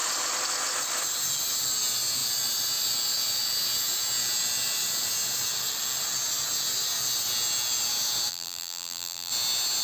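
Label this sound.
angle grinder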